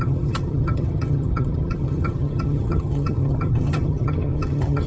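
Car turn-signal indicator ticking steadily, about two to three clicks a second, over the low hum of the engine and the tyres, heard inside the cabin.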